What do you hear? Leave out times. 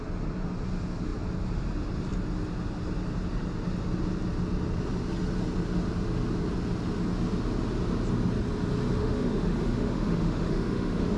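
Steady low drone of a large car carrier ship's engines.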